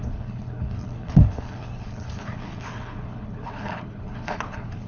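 Hands handling a diamond painting canvas on a table: a single sharp thump about one and a half seconds in, then light crinkling and rustling of the canvas's plastic cover film and paper as it is turned over and smoothed.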